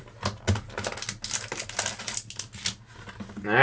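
Cardboard hobby box being opened and handled, with scattered light clicks, rustles and crinkles as the inner box and foil-wrapped pack are taken out; the rustling is busiest in the middle.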